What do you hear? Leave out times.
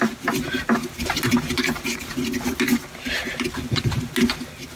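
Hands working at the lathe's milling setup close to the microphone: irregular small metallic clicks and light knocks with a little rustling, and no machine running.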